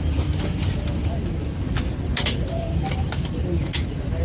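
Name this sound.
rooster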